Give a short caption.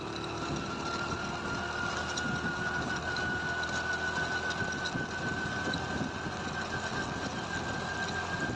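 Motorcycle engine running under way, with a steady whine that rises slowly in pitch.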